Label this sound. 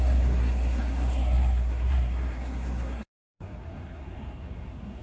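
truck engine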